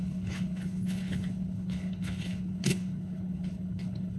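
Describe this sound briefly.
Kitchen knife slicing smoked sausages lengthwise on a plastic cutting board: repeated taps of the blade against the board and stretches of rasping as it draws through.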